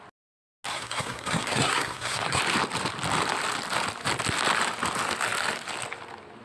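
Thin plastic packaging crinkling and rustling as it is handled and pulled off a spray bottle. It starts about half a second in and trails off near the end.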